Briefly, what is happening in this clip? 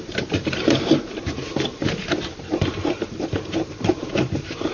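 Hands working inside an electrical relay box, making irregular light clicks, taps and handling noise from plastic parts and wiring as a relay is fitted and secured.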